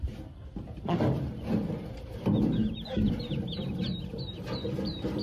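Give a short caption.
Pekin ducklings peeping: runs of short, high, falling peeps from several birds, overlapping, with a few sharp knocks and rustling as the ducklings are handled among cardboard and straw.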